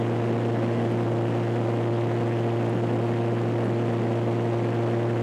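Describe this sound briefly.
Car engine droning steadily, heard from inside the cabin while driving, over road noise.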